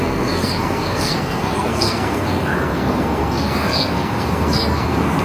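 Open-air street market ambience: a steady low rumble with short high chirps of small birds scattered through it.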